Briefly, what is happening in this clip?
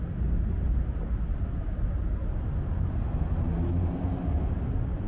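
Steady low rumble of a moving vehicle.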